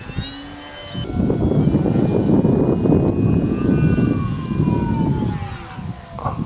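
Electric motor and propeller of a Multiplex Park Master 3D model aerobatic plane whining in flight, the pitch sliding down over a few seconds and rising again near the end as the throttle changes. Wind buffets the microphone with a low rumble throughout.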